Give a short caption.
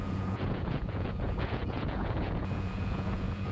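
Antique wooden motorboat under way, its engine running at a steady note beneath heavy wind buffeting on the microphone and the rush of spray along the hull. The engine tone drops out under the wind and comes back several times.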